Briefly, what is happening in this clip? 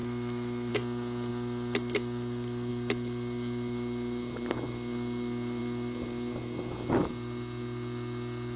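Failing hard disk drive giving a steady hum.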